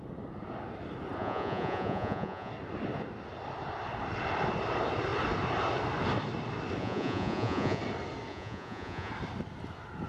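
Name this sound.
jet engine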